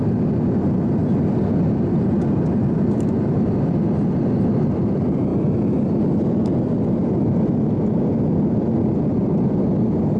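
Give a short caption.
Steady cabin noise of an Airbus A350-900 airliner in flight, its engines and rushing air heard from inside the cabin, during the descent toward landing.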